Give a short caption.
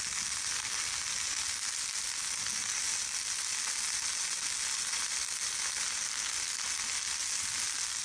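Bone-in ribs frying in hot fat in a pan on a small camp stove: a steady sizzling hiss with scattered small pops of spatter.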